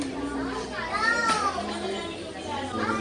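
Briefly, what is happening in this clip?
Children's voices, high and excited, calling and chattering with other talk around them.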